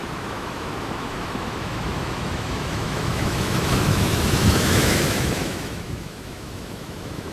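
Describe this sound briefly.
Surf breaking on a sandy beach.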